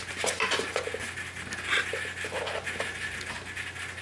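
Handling noise from a camera being repositioned by hand: rubbing and scraping with a few light knocks, the sharpest about half a second and two seconds in, over a faint steady low hum.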